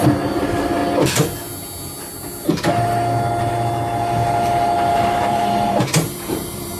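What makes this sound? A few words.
embroidery machine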